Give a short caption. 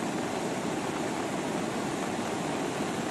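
Cold lahar from Semeru volcano: a muddy torrent of floodwater and volcanic debris rushing steadily down the river channel, a swelling flood.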